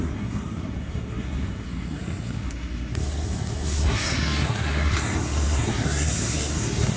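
Light propeller aircraft engine droning as a plane climbs away after takeoff. After an abrupt cut about two and a half seconds in, a louder, lower engine rumble follows.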